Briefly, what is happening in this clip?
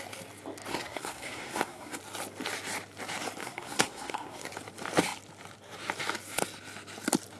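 Padded postal mailer being handled and opened at the top, crinkling and tearing with many irregular sharp crackles.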